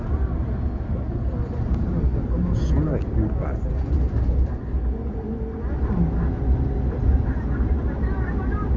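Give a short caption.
Coach bus heard from inside its cabin while driving on the highway: a steady low engine and road rumble, with indistinct voices in the background.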